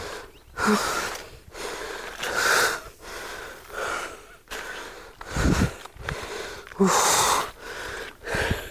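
Heavy, rasping breaths close to the microphone, one every second or so, from a person labouring up a steep climb. A low thump about five and a half seconds in.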